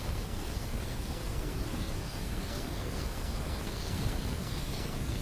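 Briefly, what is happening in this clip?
A flock of finches chirping: many short, high calls overlapping throughout, over a low rumble.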